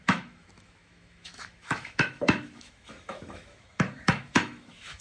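Sharp knocks of hand tools striking a piece of wood, about seven in all, mostly in quick sets of three.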